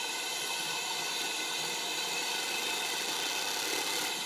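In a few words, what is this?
sewing machine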